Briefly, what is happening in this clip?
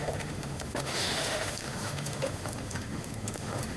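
Small waves lapping against a fishing boat's hull over a steady low rumble, with a few sharp clicks.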